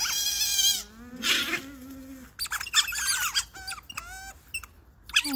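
A group of otters making a chorus of high-pitched squeaks and chirps, with a couple of lower, longer drawn-out calls mixed in: the calls of otters begging for food.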